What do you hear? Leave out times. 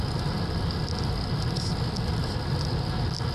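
Wind rush buffeting a bike-mounted camera's microphone, with road and tyre noise, while a road bike rides downhill at speed. Scattered light ticks run through it at irregular intervals.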